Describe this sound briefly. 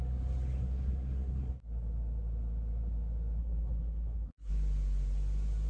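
Car cabin noise while driving: a steady low rumble of engine and tyres on the road, heard from inside the car. It drops out for an instant at several points.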